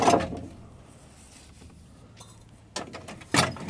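Metal clanks and knocks inside a tank as a round is handled into the ammunition rack during reloading. One loud clank with a brief ring comes at the start, then a lull, then a light click and a couple of sharper knocks near the end.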